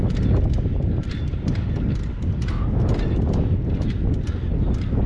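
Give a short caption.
Wind rumble and handling knocks on a camera's microphone, the camera held in one hand while riding a tandem bicycle uphill, with a fast irregular run of sharp clicks over a steady low rumble.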